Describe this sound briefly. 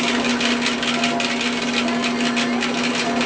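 Bandsaw running under load: a steady motor hum beneath a rough, continuous cutting noise.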